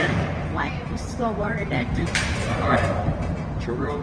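Steady rumble of running mill machinery with a couple of faint metallic clanks, and muffled voices.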